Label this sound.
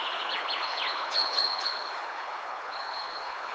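birds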